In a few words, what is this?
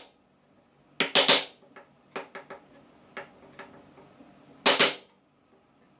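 router, chisel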